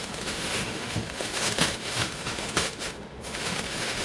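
Thin plastic mailer bag crinkling and rustling as it is handled, in irregular crackles with a brief pause near the end.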